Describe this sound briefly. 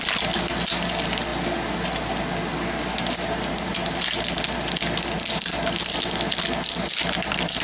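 A hockey card pack being opened by hand.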